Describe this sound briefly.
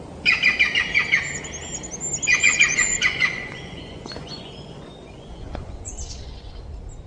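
Small songbirds calling.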